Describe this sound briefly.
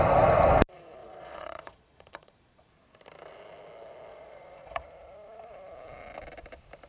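Steady rushing road and wind noise of a touring bicycle riding along a paved highway, picked up by a handlebar-mounted camera.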